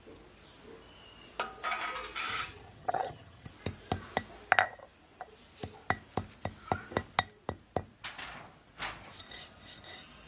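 Whole spices crushed on a flat stone slab with a hand-held grinding stone (shil-nora): a stretch of rough scraping and rubbing, then a run of sharp stone-on-stone knocks, about three a second, for about four seconds, as the stone is pounded on the seeds.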